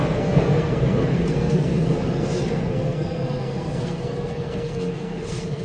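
Tokyo Metro 9000 series train heard from inside the car, running with a steady rumble while a motor tone slowly falls in pitch and the overall sound fades: the train is slowing down.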